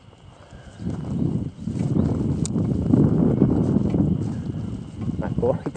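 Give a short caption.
Wind buffeting an outdoor camera microphone.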